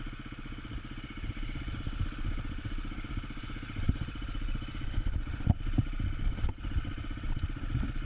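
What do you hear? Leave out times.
Enduro motorcycle engine running as the bike rides along a rocky trail, with frequent knocks and rattles over the stones.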